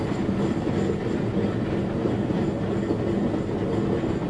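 Cumbres & Toltec narrow gauge steam train running along the track, heard from an open car: a steady rumble of wheels on rail.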